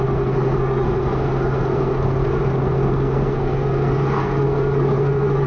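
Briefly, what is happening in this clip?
A car's engine drones steadily at cruising speed over tyre and road noise, heard from inside the cabin. The pitch dips slightly a couple of times as the speed eases.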